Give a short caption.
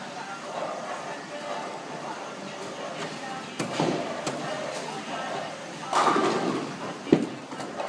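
Tenpin bowling alley noise with voices in the background.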